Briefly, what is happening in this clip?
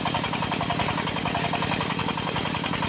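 Portable diesel-powered circular sawmill ripping a teak log: the engine runs steadily under load while the large saw blade cuts along the wood. The sound stays even and unbroken throughout.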